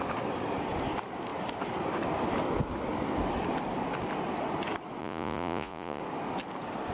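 Outdoor ambience on a shallow reef flat: a steady rush of wind on the microphone and moving seawater, with scattered small clicks and splashes.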